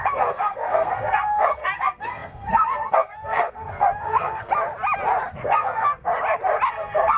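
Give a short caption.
A team of harnessed sled dogs yelping and whining.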